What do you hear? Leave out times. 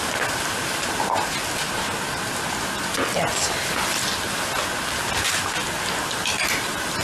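Scattered light clicks and taps of a dog moving about and nosing around a hard plastic toy.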